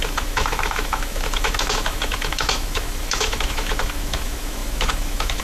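Computer keyboard being typed on: runs of irregular key clicks, with a pause of about a second midway.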